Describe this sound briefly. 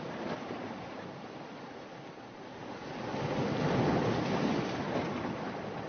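Ocean surf: waves breaking and washing in.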